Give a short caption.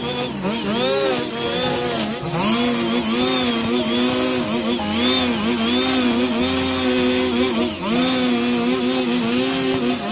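45 cc two-stroke petrol brush cutter with nylon trimmer line, cutting thick overgrown grass and weeds. Its engine pitch rises and falls over and over as the throttle is worked and the line bogs in the grass.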